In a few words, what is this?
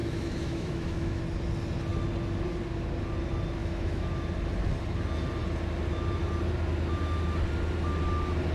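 grader engine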